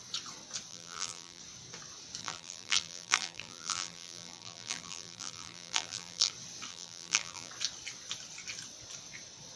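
A person chewing a mouthful of crunchy, flaky Pillsbury Toaster Strudel pastry with cream cheese and strawberry filling: faint, irregular crunches and wet mouth clicks.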